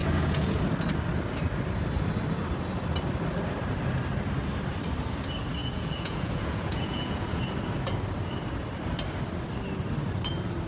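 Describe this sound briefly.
Steady low rumble of street traffic, with scattered sharp clicks and clatter.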